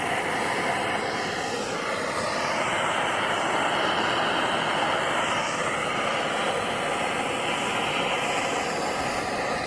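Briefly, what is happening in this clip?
Push-button handheld gas torch burning with a steady hissing rush as its flame heats a titanium muzzle brake to colour it; the hiss slowly swells and changes tone as the torch is moved about.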